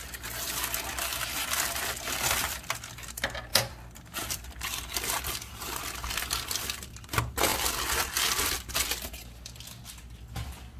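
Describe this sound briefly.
Plastic padded mailer being pulled open and rummaged through, crinkling and rustling irregularly with several sharp crackles.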